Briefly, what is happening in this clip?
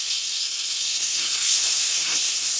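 Whole boiled eggs, coated in salt and turmeric, frying in hot oil in a kadai.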